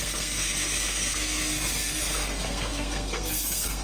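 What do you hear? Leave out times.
Automatic milking robot working under a cow, its arm hissing in a short burst.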